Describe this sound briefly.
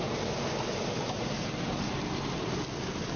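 Heavy rain falling steadily, mixed with the rushing of a river in flood.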